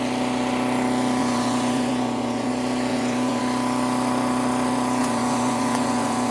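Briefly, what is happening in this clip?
Harbor Freight gas chipper shredder running steadily, its engine note even throughout.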